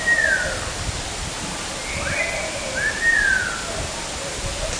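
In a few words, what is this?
animal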